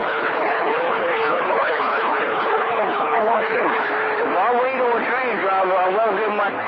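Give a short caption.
CB radio receiving channel 28 skip: several distant voices talking over one another through the static, too garbled to make out.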